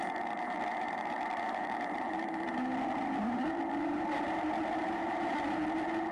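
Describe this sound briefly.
EMG loudspeaker playback of classic neuromyotonic discharges: a loud, continuous high-pitched whine like a Formula 1 car's engine, with brief drops in pitch now and then. It is the very high-rate (up to about 250–300 Hz) spontaneous motor-unit firing of neuromyotonia.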